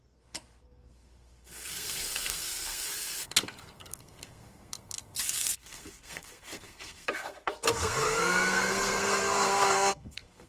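Kitchen blender motor starting up, rising quickly in pitch and running steadily for about two seconds before cutting off, as a green protein shake is blended. Before it, a stretch of steady hiss and a series of sharp knocks of a knife cutting fruit on a board.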